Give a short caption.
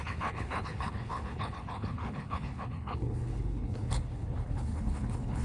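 Golden retriever panting steadily close to the microphone, mouth open and tongue out.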